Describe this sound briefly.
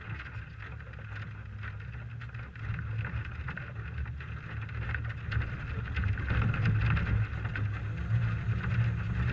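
Stock 1998 Toyota 4Runner engine running under load as the truck crawls over dirt track, heard from a camera on the hood, with wind on the microphone and scattered knocks and rattles from bumps.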